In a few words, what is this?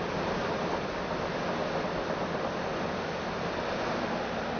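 heavy machinery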